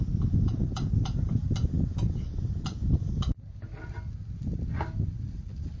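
A knife tapping against a ceramic plate about three times a second as tofu is cut on it. About three seconds in, the sound drops abruptly to a few scrapes of a wooden spatula stirring green garlic in a frying pan.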